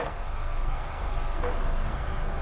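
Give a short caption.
Steady low hum.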